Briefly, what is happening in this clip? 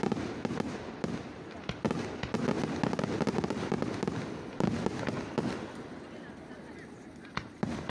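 Aerial fireworks display.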